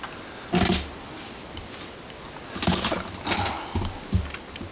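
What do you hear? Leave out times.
Scattered small clicks and rustles of hands handling bare wire ends and multimeter test leads.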